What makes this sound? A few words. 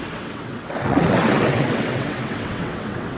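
ocean waves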